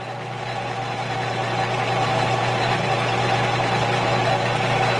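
Metal lathe running with a steady motor hum while a cutter shaves a spinning wooden handle blank; the hissing cutting noise grows louder over the first two seconds and then holds steady.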